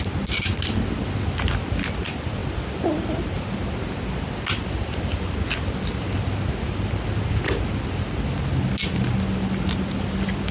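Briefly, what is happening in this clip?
Sharp little plastic clicks and taps from nail polish bottles being handled: caps twisted and pulled off, bottles knocking together. A quick cluster of about six clicks comes first.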